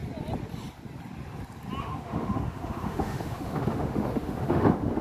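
Wind buffeting the microphone as a steady low rumble, with faint voices in the distance.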